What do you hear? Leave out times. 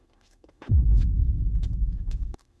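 A man chewing a big mouthful of oxtail mac and cheese sandwich, with soft, wet clicks from his mouth.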